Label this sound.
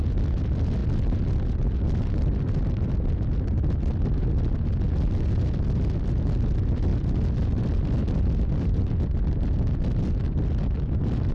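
motorcycle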